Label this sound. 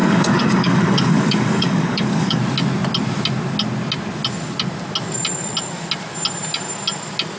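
car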